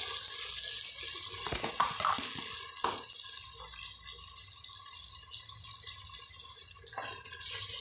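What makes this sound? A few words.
frying food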